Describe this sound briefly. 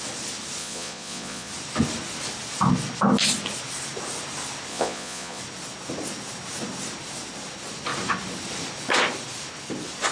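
Chalkboard being wiped with a cloth: steady scratchy rubbing across the board, broken by a few sharp knocks.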